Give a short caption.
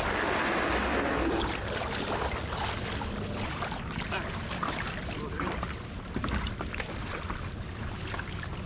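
Shallow lake water lapping and sloshing against a paddle board as it is pushed off the shore, with wind on the microphone.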